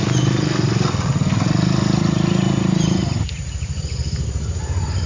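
A small engine runs low and steady, then stops about three seconds in. Over it insects drone steadily and birds give short high chirps.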